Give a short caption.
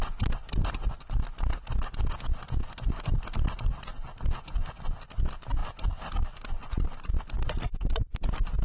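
A horse being ridden, heard from a camera on the rider: a dense, continuous rumble of hoofbeats, camera knocks and wind on the microphone.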